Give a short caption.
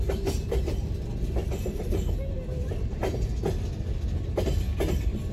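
Freight train of boxcars rolling past close by: a steady low rumble with irregular clanks and clicks from the wheels and couplings.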